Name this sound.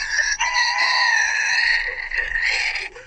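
call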